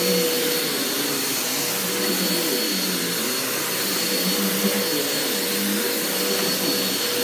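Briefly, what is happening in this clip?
Bissell CleanView OnePass upright vacuum switched on.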